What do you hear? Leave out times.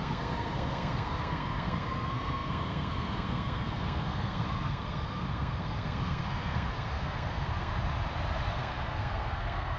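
Jet airliner taking off.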